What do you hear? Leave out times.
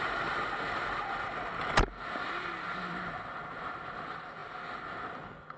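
Vehicles on the move: first a motorcycle at highway speed.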